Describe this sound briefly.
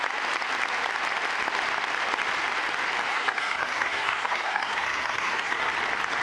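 Large arena crowd applauding: a dense, steady wash of clapping from many hands.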